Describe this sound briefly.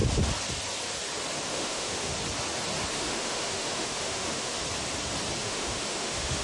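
Yoro Falls, a tall waterfall plunging into its pool, making a steady, even rush of falling water. Three brief low thumps stand out over it in the first two-thirds.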